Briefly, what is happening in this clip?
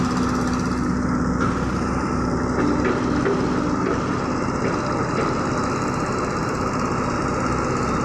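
Caterpillar E120B hydraulic excavator's diesel engine running steadily under working load, with now and then a sharp knock from the bucket and soil.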